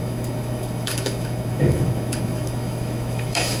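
A few faint clicks from a computer key or mouse, the sharpest one near the end as the slide is advanced, over a steady low electrical hum.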